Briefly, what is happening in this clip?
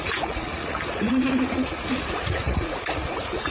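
Water trickling steadily in a small fish tub, with a faint steady hum, a few faint sharp ticks and occasional low thumps.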